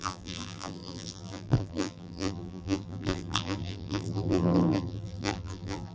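Close-miked chewing and lip smacking of a person eating rice by hand, with short wet clicks and the soft sound of fingers mixing rice on a plate. There is a louder low swell about four and a half seconds in.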